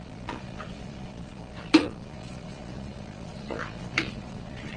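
Metal tongs clicking against an electric skillet as lamb chops are turned, a few sharp clicks with the loudest about two seconds in, over the faint steady sizzle of the chops frying and a low hum.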